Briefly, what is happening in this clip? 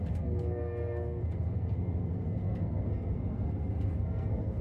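Multi-chime horn of an Amtrak diesel locomotive heard from its cab.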